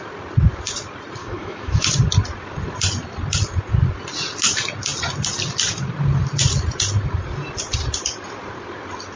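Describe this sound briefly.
Scissors snipping fine roots on a lantana root ball.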